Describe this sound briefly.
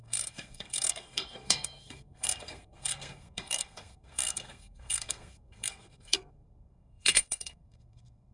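Hand ratchet clicking in repeated bursts as a socket turns bolts on a car's front steering knuckle.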